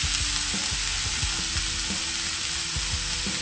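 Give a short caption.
Chopped onions sizzling in hot coconut oil in a nonstick kadai, a steady hiss that eases slightly as they start to soften. A wooden spatula stirs them.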